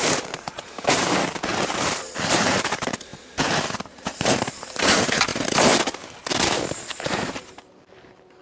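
Loud, uneven scrapes and crackles of a jacket's fabric rubbing on the camera microphone as the camera is handled, coming about every half second. The noise cuts off suddenly about seven and a half seconds in.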